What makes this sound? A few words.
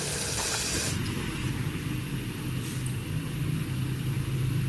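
rumble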